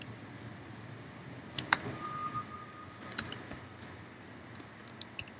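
Scattered keystrokes on a computer keyboard over faint room tone: a single click, a quick pair about two seconds in, another pair past three seconds, and a run of four quick clicks near the end.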